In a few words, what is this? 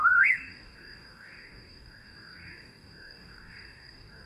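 whip-poor-will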